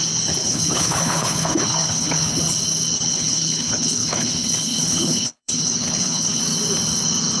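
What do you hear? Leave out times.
A steady chorus of night insects chirping at several high pitches.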